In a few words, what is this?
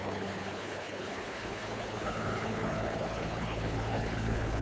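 weir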